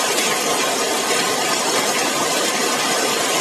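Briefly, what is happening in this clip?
Heavy rain falling steadily on a zinc (corrugated metal) roof, a dense, even patter that neither builds nor eases.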